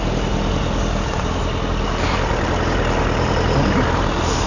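Motorcycle engine idling, a low steady hum.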